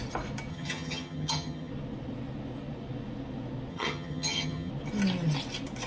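A metal spoon clinking against a bowl while stirring a thick mayonnaise dipping sauce, a few scattered clinks with one sharp knock about three and a half seconds in.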